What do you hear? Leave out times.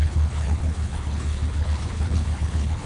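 Tour boat's outboard motor running steadily, a continuous low rumble.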